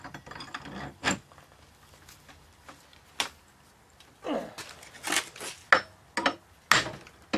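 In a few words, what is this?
cutoff wheel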